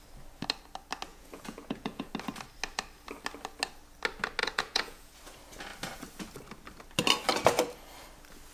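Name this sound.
metal parts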